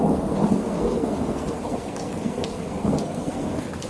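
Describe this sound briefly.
Heavy rain falling steadily with thunder: two long rolls of thunder.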